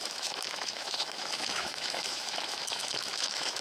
Aukštaitija National Park, Lithuania, ants
ants on the fallen branch. contact microphones